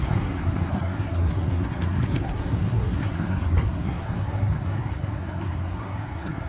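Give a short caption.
Blackpool Western Train heritage tram running along the promenade tramway, heard from on board: a steady low rumble of wheels on rail and traction equipment, with scattered faint clicks.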